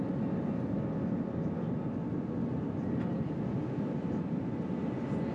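Steady cabin roar of an Airbus A320-232 in flight, heard from a window seat over the wing: dense low engine and airflow noise from its IAE V2500 turbofans, with faint steady whining tones above it.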